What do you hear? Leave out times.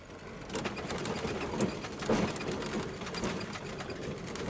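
Pickup truck engine running steadily under load while plowing snow, heard from inside the cab, with scattered knocks and rattles throughout.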